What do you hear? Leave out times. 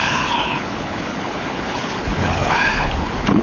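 Shallow river rushing steadily over stones, with splashes and knocks as rocks are lifted and dropped into the water.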